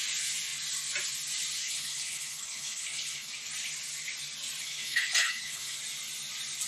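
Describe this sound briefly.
Kitchen sounds: pots, pans and dishes clink and clatter a few times.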